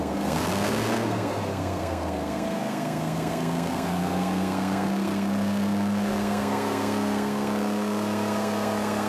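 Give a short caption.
Detroit Diesel 12V71, a two-stroke V12 diesel, running on a test stand at a steady speed.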